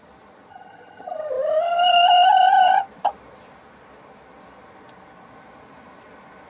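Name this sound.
chicken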